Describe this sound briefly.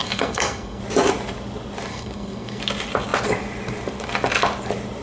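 Garlic cloves being crushed into coarse kosher salt under the flat of a chef's knife on a wooden cutting board, mashing them into a paste.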